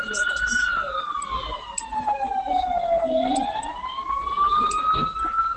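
An emergency-vehicle siren wailing in a slow cycle, its pitch falling from about a second in and rising again from a little past three seconds, heard over a video call. A few faint clicks and a low murmur of voices sit underneath.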